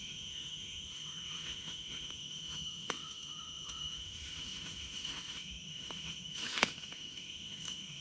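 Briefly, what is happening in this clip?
Tropical forest insects calling steadily at a high pitch.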